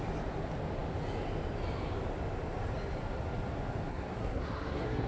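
Loud, steady rumbling noise of a moving vehicle.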